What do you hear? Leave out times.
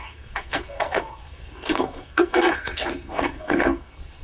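A slotted steel spatula clinking and scraping against a stainless-steel kadai in irregular metal clanks as fried egg bajjis are lifted out of the oil.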